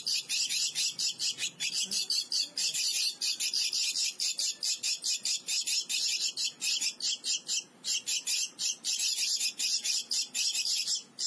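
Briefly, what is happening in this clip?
Javan myna nestling begging for food.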